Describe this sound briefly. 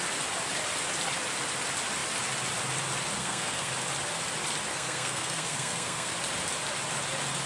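Heavy rain falling steadily on a paved street, an even hiss.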